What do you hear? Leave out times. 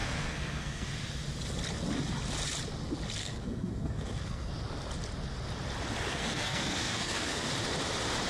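Shallow sea water washing and lapping right at the microphone, with wind noise on the microphone.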